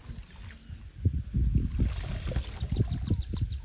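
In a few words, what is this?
cast net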